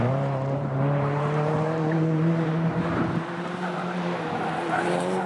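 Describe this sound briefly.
Rally car engines revving hard through a loose gravel corner, the pitch climbing and dropping over and over with throttle lifts and gear changes. Tyres slide and spray gravel as the cars drift through.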